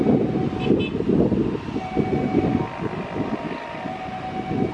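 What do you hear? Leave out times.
Twin-engine jet airliner's turbofan engines running on the runway, heard from behind as a loud, steady rumble with high steady engine tones over it. Wind buffets the microphone throughout.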